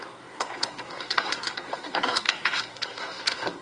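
Irregular small clicks and taps as hands handle parts and wiring inside an RC jet model's fuselage, several a second.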